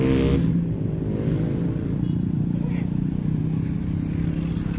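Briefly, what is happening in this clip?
Many small motorcycle engines running and moving off together, revving and passing close by.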